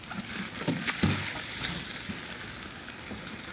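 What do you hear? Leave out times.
Smouldering pile of burnt clothes hissing and sizzling after being doused with water.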